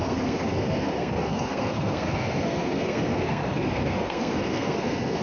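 River water rushing steadily over rocks and rapids.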